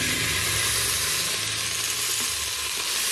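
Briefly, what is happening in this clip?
Carrots, onions and peppers sizzling in a hot pot while being stirred with a spoon, with a few light knocks of the spoon.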